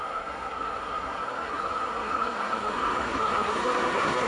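HŽ series 1141 electric locomotive hauling a freight train of hopper wagons as it approaches: the wheels rumble on the rails over a steady electric whine, growing steadily louder.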